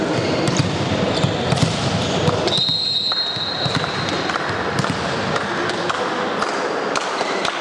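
Referee's whistle blown once, a single steady high note of under a second about three seconds in, over the general noise of a large sports hall with scattered thuds of a volleyball bouncing on the floor.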